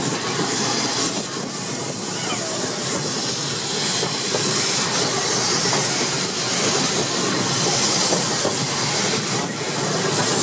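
Tramcar running along its track, heard from on board: a steady rumble of wheels on rails with a continuous hiss over it.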